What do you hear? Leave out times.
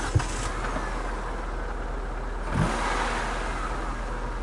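Mitsubishi Lancer engine idling steadily.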